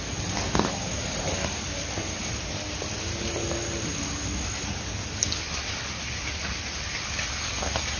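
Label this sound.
cricket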